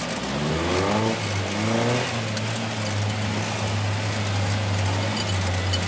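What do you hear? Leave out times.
Engine of an off-road vehicle driving a rough dirt course, heard from inside the cab, its revs rising and falling again and again.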